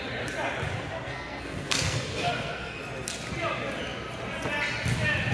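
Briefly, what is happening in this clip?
Indoor volleyball play in a gym hall: players calling out and chattering, short high squeaks of sneakers on the court floor, and sharp smacks of the ball being hit, echoing in the large hall.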